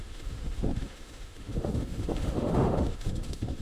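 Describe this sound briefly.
Wind buffeting the microphone of a bicycle-mounted camera while the bike is ridden over snow.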